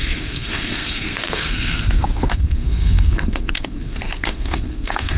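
Packaging crinkling and rustling as it is handled and opened by hand, with irregular sharp crackles throughout.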